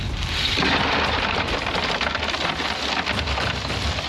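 Ice cubes poured from a plastic bag into a compartment packed with drink bottles: a dense rattle of cubes clattering against the bottles and each other. It starts about half a second in and runs on steadily.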